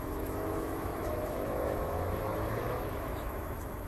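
Engine of a passing motor vehicle: a steady drone that comes in at the start and fades out about three seconds later, over a constant low rumble.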